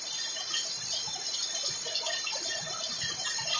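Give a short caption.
Heavy rain falling steadily: a dense hiss with many separate drops splashing and tapping close by.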